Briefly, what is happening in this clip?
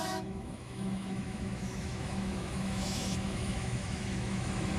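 Freight train passing.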